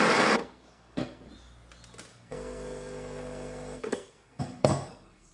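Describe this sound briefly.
Breville espresso machine with built-in burr grinder.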